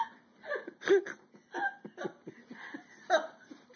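Several people laughing in short, irregular bursts.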